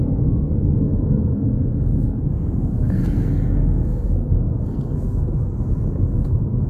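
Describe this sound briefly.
Steady low road and engine rumble heard from inside a moving car.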